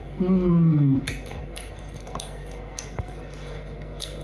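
A short voice-like sound falling in pitch near the start, then eating noises: chopsticks clicking against a glass bowl of noodle soup, with small slurps and chewing.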